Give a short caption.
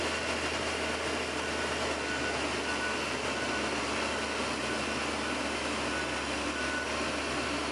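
XCMG motor grader's diesel engine running steadily as the machine backs away, with its reversing alarm beeping in an even rhythm over the engine noise.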